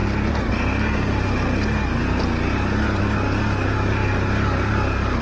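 Can-Am Outlander ATV engine running steadily under load, climbing a steep, rocky trail, with slight waverings in pitch as the throttle shifts.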